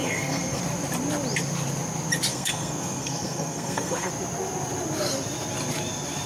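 Steady high-pitched insect drone, cicadas or crickets, with scattered short rising chirps and a few sharp clicks about two seconds in.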